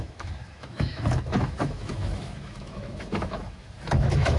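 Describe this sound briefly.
Scattered knocks and clunks.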